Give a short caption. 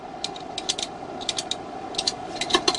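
Snap-off utility knife blade scoring baguette dough.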